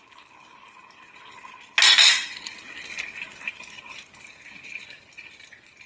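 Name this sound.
ladle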